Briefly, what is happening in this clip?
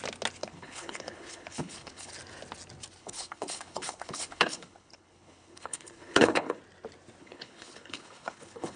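Hand ratchet with a 10 mm socket clicking as it backs out a purge solenoid mounting bolt.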